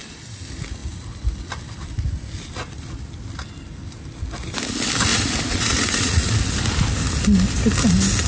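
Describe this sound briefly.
Beef chuck flap sizzling on a wire mesh grill over a charcoal briquette, with a few light clicks of metal tongs.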